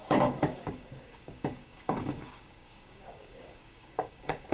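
Handling knocks and clicks as ECG lead wires are clipped on: one loud knock about a third of a second in, a few softer knocks, then a quick run of small clicks near the end.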